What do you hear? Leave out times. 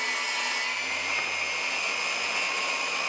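Electric power saws running.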